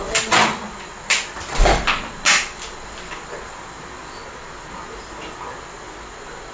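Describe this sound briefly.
Household knocks and clicks.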